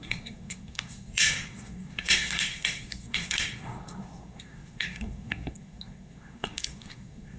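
Handling noise from reassembling a Boker automatic folding knife: scattered sharp clicks and taps of a steel hex key and the knife's metal handle as the scale screws are turned. The loudest click comes a little under one and a half seconds in, with a quick run of clicks between about two and three and a half seconds in.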